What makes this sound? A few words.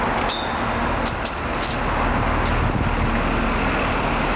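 traffic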